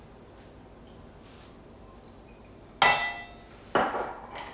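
Kitchenware clinking on a work table: a sharp clink with a short ring about three seconds in, then a duller knock about a second later.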